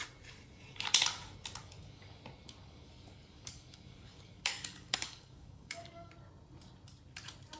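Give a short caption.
Irregular clicks and knocks of varying loudness over a steady low hum.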